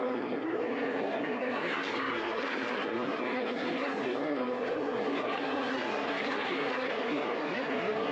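NASCAR Xfinity stock cars' V8 engines running as a pack at caution pace: a steady drone of many overlapping engine notes.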